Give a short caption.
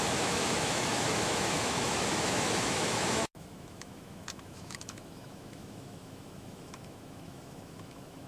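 Loud, steady rushing of a flood-swollen river in white-water spate.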